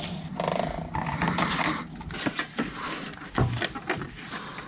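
Felt-tip marker squeaking and scratching in short strokes on a sheet of stainless steel as it traces around a template; a sharp knock a little past halfway.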